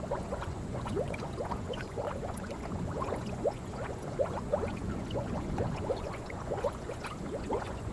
Caldara di Manziana - Small mud pools
A little puddle with boiling mud. Some crickets and bird chirps in the distance, along with other animals calls fro the near wood.
The audio has been cropped to eliminate plane's noises from the near airport.
No other modifications has been done.
TASCAM DR100 MKII
Manziana RM, Italy